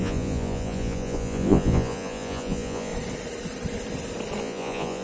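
Old air compressor running with a steady hum, pushing air down a hose into a 60-metre well to lift muddy water out. A low rumble eases off about two seconds in.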